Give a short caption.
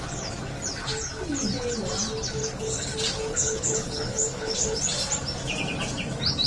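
A caged white-eye (pleci) chirping.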